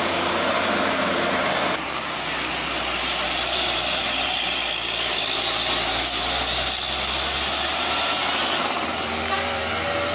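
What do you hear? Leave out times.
Heavy truck engines pulling up a steep hairpin climb, their pitch slowly rising and falling, with cars and motorcycles passing.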